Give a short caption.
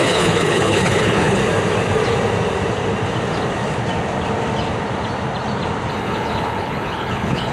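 MARC diesel-hauled commuter train of bilevel coaches approaching and passing.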